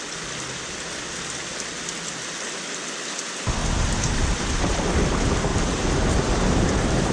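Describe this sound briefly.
Thunder over steady rain.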